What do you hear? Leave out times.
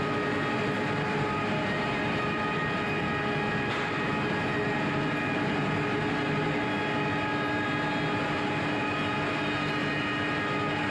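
Wood pellet production line running at full working load: the pellet mill, conveyors and electric motors make a steady, unchanging machine drone, with several constant whining tones over a dense mechanical noise.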